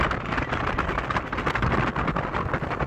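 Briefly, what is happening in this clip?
Wind rushing and buffeting the microphone in the open bed of a moving pickup truck, over the truck's road noise.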